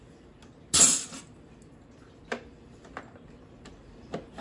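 SodaStream sparkling water maker letting out one short, loud blast of CO2 hiss about a second in, as the bottle is carbonated. A few sharp clicks and knocks of the bottle and machine being handled follow near the end.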